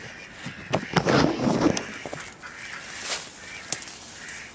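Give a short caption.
Rapid, repeated animal calls in a steady series through much of the clip.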